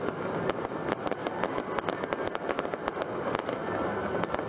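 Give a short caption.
Fireworks going off: a dense, continuous run of sharp pops and crackles from bursting shells.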